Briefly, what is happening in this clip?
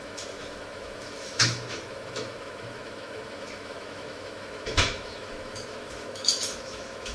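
Pots, lids and utensils clattering and knocking on and off as they are handled at a kitchen sink.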